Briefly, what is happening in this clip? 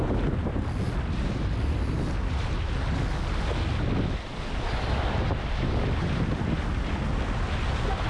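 Wind buffeting the microphone in a steady loud rumble, over water rushing and splashing along the hull of a Laser dinghy sailing at speed.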